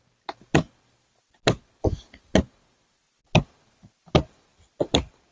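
Plastic snap latches on a hard equipment case being flipped open one after another: about eight sharp clicks, roughly one a second, some in quick pairs.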